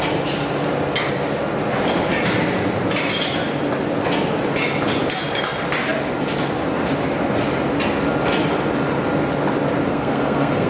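Meat-processing factory machinery running steadily, with frequent metallic clinks and clatter over a constant hum. It starts abruptly just after the start.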